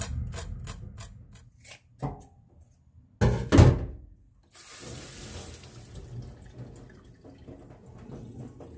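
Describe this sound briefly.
Kitchen knife scraping the large, tough scales off a mullet in a stainless steel sink, many quick strokes in a row.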